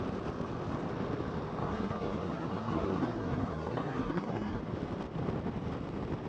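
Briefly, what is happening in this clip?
Yamaha Fazer 250's single-cylinder engine running steadily at highway cruising speed, mixed with wind rushing over the microphone.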